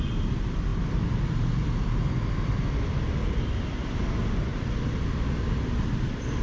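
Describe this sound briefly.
Onboard sound of a small Honda motorcycle riding slowly through congested traffic: a steady low rumble of engine and road noise.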